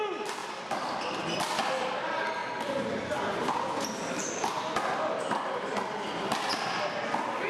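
A one-wall handball rally: a series of sharp smacks as a small rubber ball is struck by hand and hits the wall, spaced irregularly about a second apart, over the chatter of voices in a large hall.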